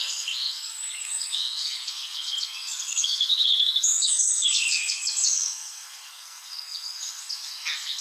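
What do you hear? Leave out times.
Wild birds singing: repeated bouts of high chirps, rapid trills and falling whistles.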